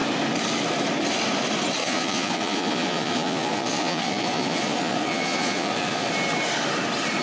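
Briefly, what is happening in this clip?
Steady outdoor background noise.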